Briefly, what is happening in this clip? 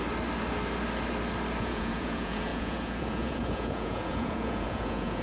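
Farm tractor engine running steadily as the tractor drives along a road, heard from the driver's seat.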